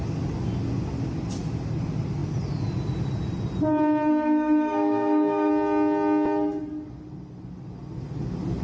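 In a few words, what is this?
locomotive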